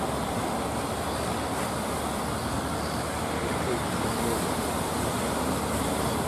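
Steady rumbling roar of fishing boat engines mixed with breaking surf and wind, growing a little louder in the second half.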